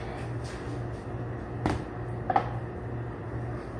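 Two short, light knocks a little over half a second apart, over a steady low hum.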